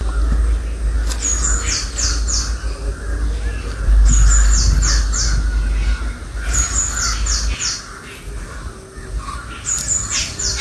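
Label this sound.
bird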